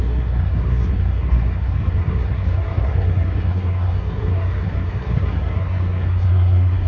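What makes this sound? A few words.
ship engine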